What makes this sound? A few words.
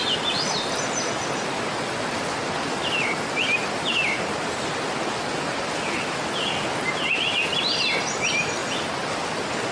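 bird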